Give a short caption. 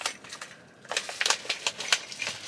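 Paper packaging crinkling and rustling in quick crackly bursts as a small package is torn open and the wrapping is pulled off a glass-breaker tool.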